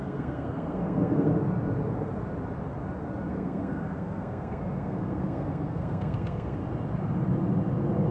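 Steady low outdoor background rumble, swelling a little about a second in and again near the end.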